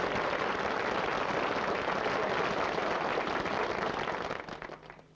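Audience applauding, dying away about four and a half seconds in to a few last scattered claps.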